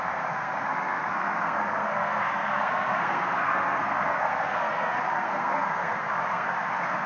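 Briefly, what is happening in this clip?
Steady outdoor background hush with no distinct sounds, slowly growing louder over the span.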